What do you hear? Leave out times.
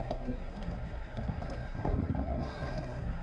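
Underwater sound picked up by a diver's camera.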